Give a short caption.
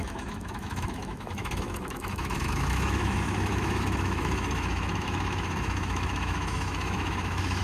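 Diesel engine of an ACE 12XW Hydra mobile crane running as it handles a piling tool.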